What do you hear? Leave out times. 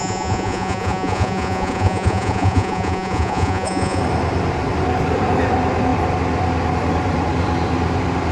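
Steady hum of an indoor sports hall.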